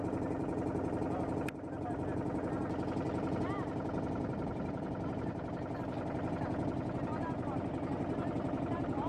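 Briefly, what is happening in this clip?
Motorboat engine running steadily.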